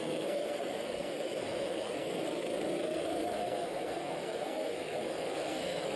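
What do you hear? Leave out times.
Go-kart engine running at speed, its pitch rising and falling as the throttle opens on the straights and eases through the corners.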